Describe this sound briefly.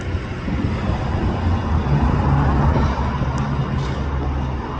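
Road traffic on a nearby street.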